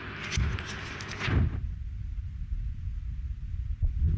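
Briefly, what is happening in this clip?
Handling noise from a smartphone held as a microphone: low thumps and rumbles as the hand shifts and rubs it.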